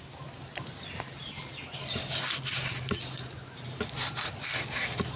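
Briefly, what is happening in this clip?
Raw potato sliced into thin rounds on a bonti, a fixed curved blade: two longer rasping cuts through the flesh.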